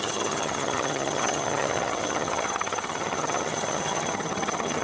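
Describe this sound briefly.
Light single-rotor helicopter flying low overhead: a steady, loud rotor beat and engine sound.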